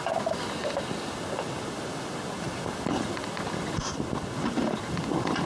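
Scattered faint clicks and a few light knocks as the low-band servo piston of a Powerglide automatic transmission is handled and pressed into its bore in the case, with one sharper knock about four seconds in.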